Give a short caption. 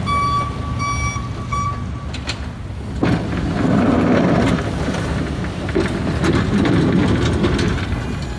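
Ford F-250 plow truck working back and forth.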